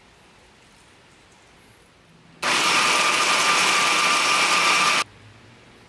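Electric hand blender with a chopper-bowl attachment running once for about two and a half seconds, grinding boiled chickpeas and soy milk into hummus. It is a steady motor whine with a churning rush that starts about two and a half seconds in and cuts off suddenly.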